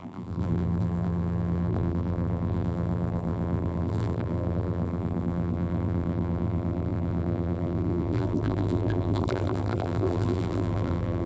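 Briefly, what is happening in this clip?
Excavator's diesel engine running steadily.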